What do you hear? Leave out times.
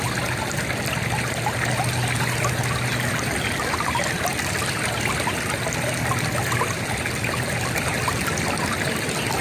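Shallow creek water flowing steadily over and around stones, a constant burble full of small trickles and splashes.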